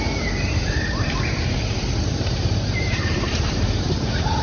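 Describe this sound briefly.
Outdoor forest ambience: a steady low rumble with a few short, faint bird chirps and whistles scattered through it.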